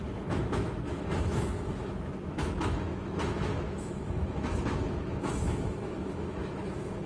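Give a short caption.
Indian Railways 3AC economy passenger coach running at speed: a steady rumble with irregular clacks as the wheels pass over the rail joints.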